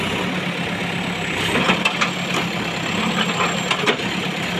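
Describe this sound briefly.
JCB backhoe loader's diesel engine running steadily while the backhoe arm digs, with a faint high whine and occasional short knocks as the machine works.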